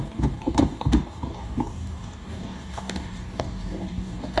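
Pit bull gnawing a deer antler: irregular cracking and clicking of teeth on antler, dense for the first second or so, then sparser clicks.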